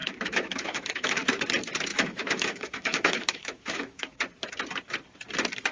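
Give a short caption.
Heavy rain with hail: a dense, irregular pattering of hailstones striking, many sharp ticks over a steady rush of rain.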